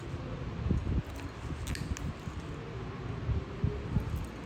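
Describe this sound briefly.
Nail nippers clipping a thick, fungus-damaged toenail: about five sharp snips, irregularly spaced, over low rustling from handling the foot.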